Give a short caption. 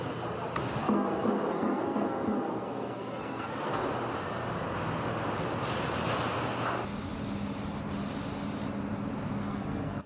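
Car assembly-line factory noise.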